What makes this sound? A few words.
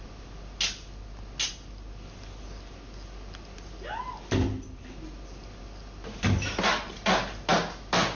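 door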